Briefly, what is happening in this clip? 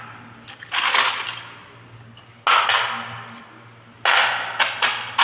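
Glass marbles rolling and clattering on a wooden marble-run track and dropping into a toy dump truck's plastic bed, clinking against each other.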